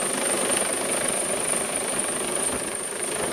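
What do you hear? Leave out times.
Coastguard search-and-rescue helicopter hovering close overhead: a loud, steady rush of rotor and engine noise.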